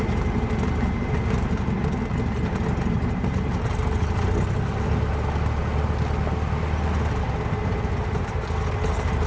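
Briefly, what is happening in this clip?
Cessna 150's four-cylinder Continental O-200 engine and propeller running at low power, a steady drone heard from inside the cockpit as the plane rolls out after landing and taxis.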